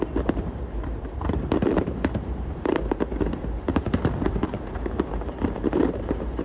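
Aerial fireworks shells bursting in a rapid, irregular series of bangs and crackles over a steady low rumble.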